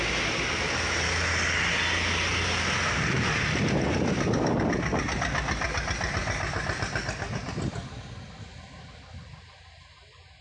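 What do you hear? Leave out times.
Diesel engines of heavily loaded trucks working up a steep incline, one after another. The sound swells as the trucks draw close and pass, with a fast pulsing from the engines at the loudest point.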